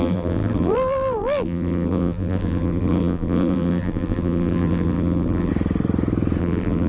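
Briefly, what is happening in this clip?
Kawasaki dirt bike's engine running steadily as it is ridden along the track.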